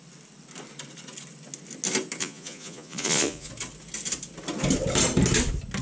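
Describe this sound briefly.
Hand-handling of a metal PC case and its cables: small clicks and rustles.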